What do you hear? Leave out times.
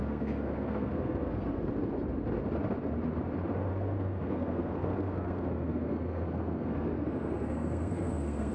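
A light aircraft's engine and propeller running in a steady drone, its pitch stepping up and down as power is changed.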